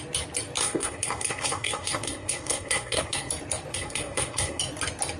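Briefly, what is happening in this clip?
Metal utensil beating raw eggs in a ceramic bowl.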